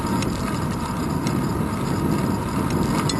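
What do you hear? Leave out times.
Wind buffeting and road rumble on a handlebar-mounted GoPro of a moving bicycle.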